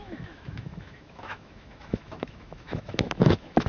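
A short rising-and-falling puppy whine at the start, then a run of sharp knocks and taps that grow denser and loudest near the end.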